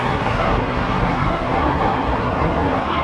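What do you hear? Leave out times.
Steady traffic noise from cars passing on a busy multi-lane road close by: a constant wash of tyre and engine sound at an even level.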